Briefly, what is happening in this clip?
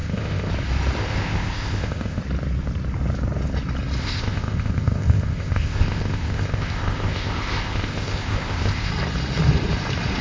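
Wind buffeting the camera microphone: a steady low rumble with soft swells of hiss coming and going.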